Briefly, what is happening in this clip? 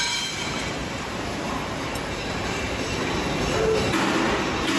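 Irregular metal knocks and clanks from work on an engine being mounted to a thresher's steel frame.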